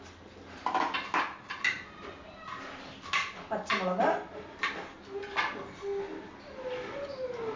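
A plastic ice-cube tray is twisted and knocked against a hard surface: sharp clacks and cracks about eight times, irregularly spaced, as the cubes break loose and clatter out.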